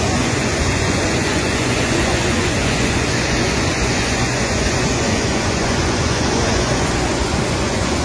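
Waterfall: a loud, steady rush of falling water that does not change.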